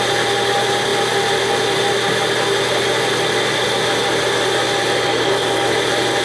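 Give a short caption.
Nutribullet blender motor running at full speed, blending soaked cashews and water into cashew milk.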